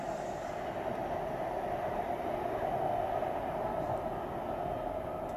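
Osaka Metro 400 series electric train pulling away, its Hitachi hybrid SiC VVVF inverter and traction motors whining steadily over the running noise of the wheels on the rails. The sound fades slightly as the train draws off, and a thin higher tone comes in near the end.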